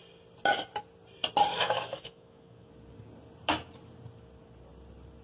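Metal spoon clinking and scraping against a tall glass goblet and dishware as ceviche is spooned in: a sharp clink about half a second in, a short run of clinks and scraping around one and a half seconds in, and another clink about three and a half seconds in.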